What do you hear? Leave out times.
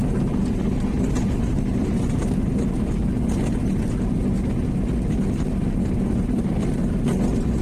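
Steady low rumble of a car's engine and tyres heard from inside the cabin while driving at an even speed.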